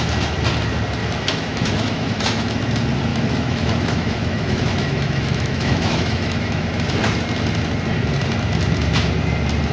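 Interior ride noise of a moving bus: a steady low drone from the drivetrain and road, a faint steady high whine, and scattered sharp rattles and clicks from the fittings.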